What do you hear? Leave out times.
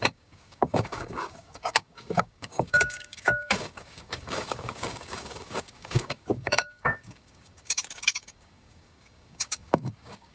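A cleaver chopping sausage on a wooden cutting board.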